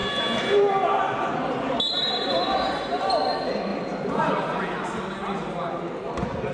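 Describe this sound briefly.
Basketball game in a large sports hall: players and onlookers calling and shouting across the court, with a basketball bouncing on the hall floor, all ringing in the hall's echo.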